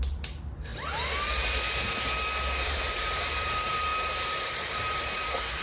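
Handheld cordless vacuum cleaner driven by a 120 W brushless (BLDC) fan motor on a 21.6 V battery. It spins up with a rising whine about a second in, then runs at a steady high pitch. Two short clicks come just before the motor starts.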